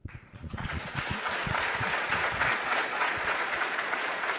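Audience applause: clapping begins just after a moment of silence, swells within about a second, then holds as steady, dense clapping from a large crowd.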